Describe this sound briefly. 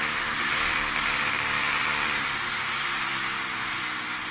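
Yamaha TTR 230's air-cooled single-cylinder four-stroke engine running at a steady cruising speed.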